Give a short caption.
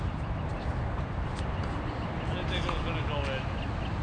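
Tennis balls struck by racquets and bouncing on a hard court during a rally.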